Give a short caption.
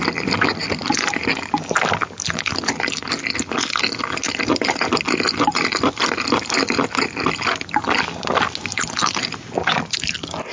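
Close-miked eating of saucy jjapaghetti with seafood: wet slurping of noodles and chewing with the mouth full.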